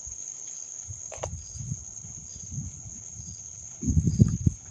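Steady high drone of insects, with short high chirps repeating about twice a second. About four seconds in, a short burst of crunching and brushing as someone moves through leafy undergrowth.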